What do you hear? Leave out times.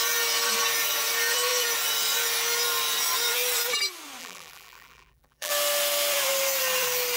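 Angle grinder with a cut-off disc cutting through steel bar in a vise, a steady high whine over the grinding that sags slightly under load.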